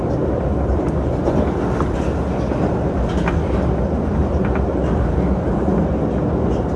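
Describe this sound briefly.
Moscow 2020 metro train running between stations in the tunnel, heard from inside the car: a steady, loud rumble of wheels and running gear, with a few sharp clicks.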